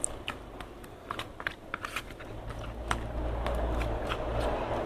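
Small wet clicks and squelches of a hand rubbing and turning seasoned whole catfish in a plate, with a low hum coming in about halfway through.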